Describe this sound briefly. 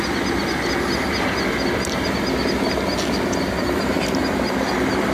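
Distant helicopter droning steadily overhead.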